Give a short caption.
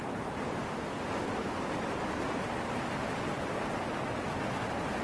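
Small rocky waterfall rushing steadily, its churning water close at hand.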